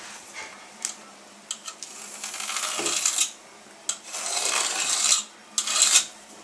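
Pencil scratching along the edge of a spirit level on a plastered wall, drawing a line in three strokes, with a few small sharp taps between them.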